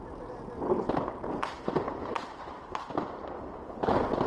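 New Year fireworks going off: a series of irregular sharp bangs and cracks, with a quick cluster of them near the end.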